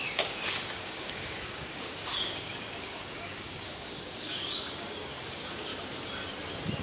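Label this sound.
outdoor ambience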